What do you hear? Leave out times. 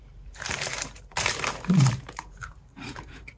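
A person chewing crunchy baked maize puff snacks with the mouth close to the microphone.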